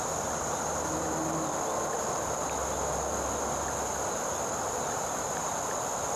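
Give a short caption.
Insects trilling in a faint, steady, unbroken high-pitched drone.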